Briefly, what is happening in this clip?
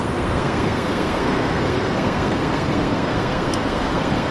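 Steady wind and water noise.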